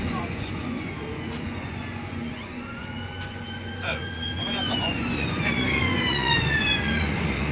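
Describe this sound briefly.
Inside a Plaxton Centro single-deck bus on the move: steady engine and road noise, the engine note shifting as it drives.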